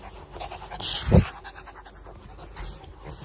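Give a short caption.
Small dogs, a Shih Tzu and a pug, panting while they rough-play on a bed. Fur and bedding rustle right against the microphone.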